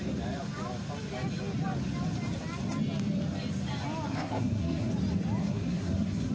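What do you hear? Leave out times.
Steady low rumble of a passenger train running, heard from inside the carriage as it pulls into a station, with people's voices faintly in the background.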